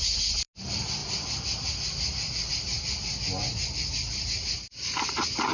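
Insects chirping in a steady high-pitched band, pulsing about five times a second at first. The sound breaks off for a moment about half a second in and again near the end, where a few knocks begin.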